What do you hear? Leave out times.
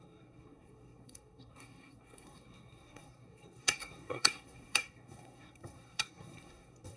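A person chewing a mouthful of food.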